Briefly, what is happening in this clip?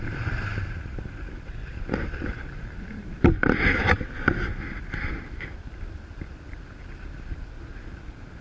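Skis sliding and scraping over snow on a downhill run, heard as a hiss that swells and fades.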